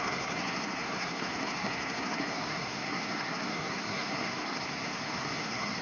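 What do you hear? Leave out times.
Diesel engine of a JCB 3DX backhoe loader running steadily, with a few short knocks scattered through.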